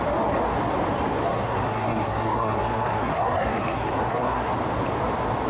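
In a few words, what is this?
cricket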